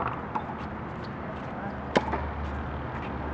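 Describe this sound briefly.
Frontón rally.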